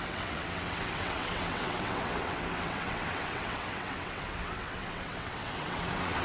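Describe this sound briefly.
Small surf breaking and washing up a sandy beach.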